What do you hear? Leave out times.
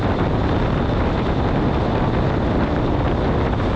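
ÖBB class 4024 Talent electric multiple unit running steadily at about 140 km/h, heard from the driver's cab: an even rumble of wheels on the track and rushing air, with a faint steady high tone over it.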